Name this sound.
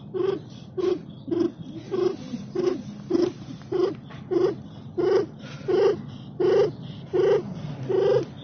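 cat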